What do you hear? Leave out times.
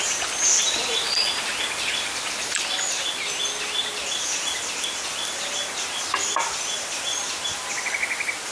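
Forest ambience: insects chirping in steady repeating rows.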